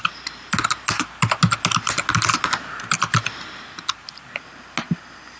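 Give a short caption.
Typing on a computer keyboard.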